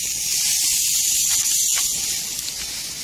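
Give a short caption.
Fine dry play sand hissing as a plastic toy shovel scrapes, scoops and sprinkles it in a plastic tray, with a few light clicks.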